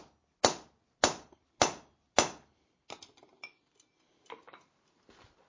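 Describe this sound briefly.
Hand hammer striking a punch held on the red-hot forge weld at the centre of a three-legged steel stand, punching a hole through it: sharp ringing steel-on-steel blows, two early ones.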